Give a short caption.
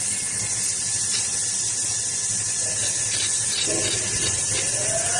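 Hand vegetable peeler scraping the skin off a vegetable in short strokes, each heard as a light scrape or click, over a steady high hiss.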